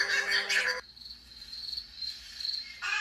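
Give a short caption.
Bird and insect calls.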